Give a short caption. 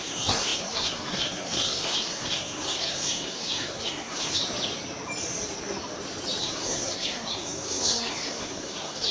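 Small birds chirping in quick runs of short, high notes over steady outdoor background noise.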